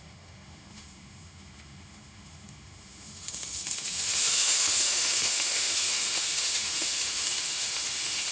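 Gyoza frying in a covered frying pan: a muffled sizzle that grows much louder and brighter about three and a half seconds in, once the lid is off and steam rises, then cuts off suddenly near the end.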